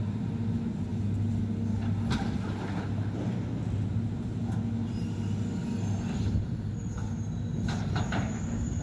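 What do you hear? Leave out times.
Demolition excavator's diesel engine running steadily.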